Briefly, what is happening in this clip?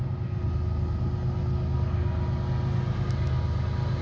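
BNSF coal train's lead diesel locomotive sounding its multi-chime air horn.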